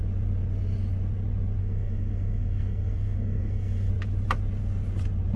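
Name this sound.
rumble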